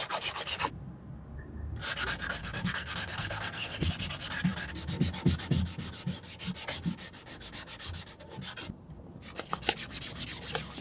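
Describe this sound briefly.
Hand file strokes scraping down a weld spot on a cast-iron vise body, a series of separate strokes.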